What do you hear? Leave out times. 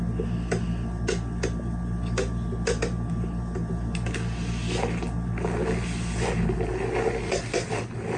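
Electric makeup brush cleaner spinning a powder brush in its bowl of soapy water.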